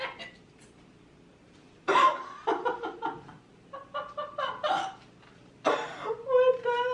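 Human voice: bursts of laughter and short exclamations, ending in one long drawn-out vocal note that rises slightly.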